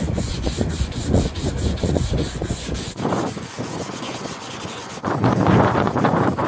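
A sanding disc rubbed back and forth by hand along the edge of an epoxy-filled pecky cypress tabletop, a quick rasping stroke repeated several times a second, louder near the end.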